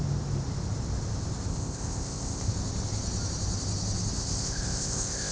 Sound effects > Natural elements and explosions
Summer trees grant 8312025
Trees at main library Columbus Ohio. Summertime. I recorded on zoom h1 essential